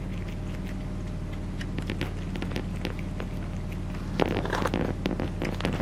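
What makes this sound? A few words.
cat eating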